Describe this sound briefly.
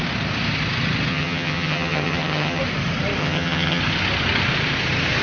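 Steady road traffic noise from cars passing close by on the terminal access road, with faint background voices.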